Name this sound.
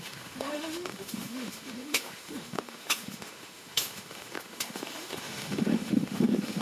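water splashing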